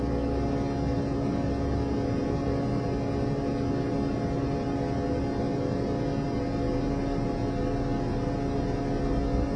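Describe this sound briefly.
Steady electrical hum with a faint hiss underneath, unchanging throughout, with no other distinct sound.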